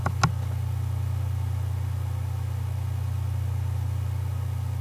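A steady low electrical-sounding hum, with two short clicks about half a second in.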